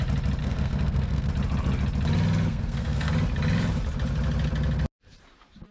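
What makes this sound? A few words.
ATV engine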